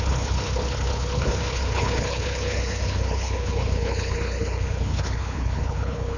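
Tractor diesel engine running steadily while pulling a two-disc hydraulic disc plough through dry soil, with a thin steady hum riding over the engine's low rumble.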